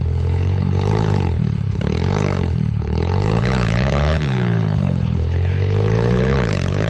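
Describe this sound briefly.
Dirt-bike engines: a steady idle.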